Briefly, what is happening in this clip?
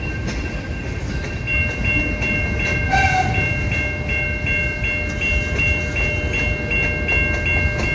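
Autorack freight cars rolling past, wheels clattering over the rail.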